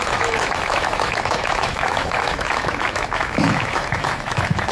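Audience and judges applauding: a light, fairly faint patter of many hands clapping.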